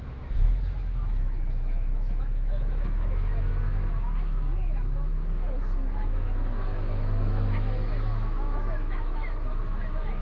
Wenlin Rd., Shilin Dist. - on the roadside
Standing on the roadside, Traffic Noise, Broadcast audio shop, The pedestrian, Binaural recordings, Zoom H6+ Soundman OKM II
Shilin District, Taipei City, Taiwan, November 2013